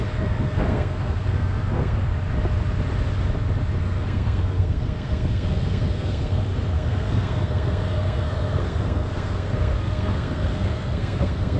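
Motorboat running at speed across open water: heavy wind buffeting the microphone over the steady drone of the motor and the rush of the wake.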